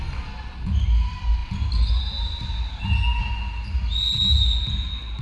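Repeated dull thuds of a volleyball and players' feet on a hardwood gym court, with a few drawn-out high squeals over them about one and a half, two and a half and three and a half seconds in.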